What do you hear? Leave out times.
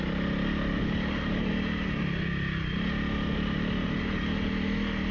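Honda CRF300 Rally's single-cylinder four-stroke engine running as the bike rides along, its pitch rising and falling with the throttle.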